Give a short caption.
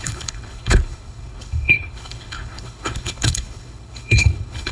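Raw chicken feet being handled in a stainless steel bowl.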